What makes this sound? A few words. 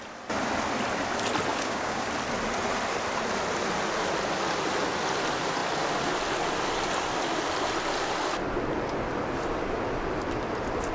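stream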